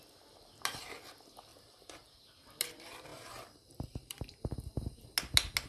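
A metal spoon working in a large aluminium pot of stew, giving a few light clicks and taps, then a busier run of low thumps and sharper clicks in the last two seconds, the loudest right at the end.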